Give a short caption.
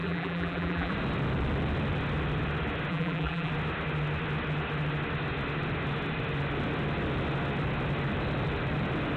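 Micro quadcopter's electric motors and propellers buzzing loudly, heard from the craft itself.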